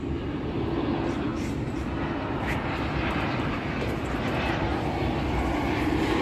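Steady rumble of an airplane's engines passing overhead, with a low hum, growing slowly louder.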